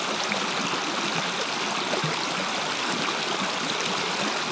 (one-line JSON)
{"title": "Strawberry Park Natural Hot Springs, CO, USA - Hot Spring Creek", "date": "2016-01-03 10:08:00", "description": "Recorded with a pair of DPA 4060s into a Marantz PMD661.", "latitude": "40.56", "longitude": "-106.85", "altitude": "2294", "timezone": "America/Denver"}